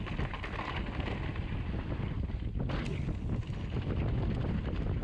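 Wind buffeting the microphone as a steady low rumble, with a sharp crack about two and a half seconds in.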